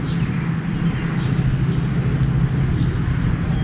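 Birds chirping faintly, short high downward calls about once a second, over a steady low rumble.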